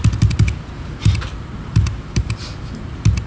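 Computer keyboard keys being pressed in quick, irregular clicks, a few heavier taps among them, as slides are skipped through.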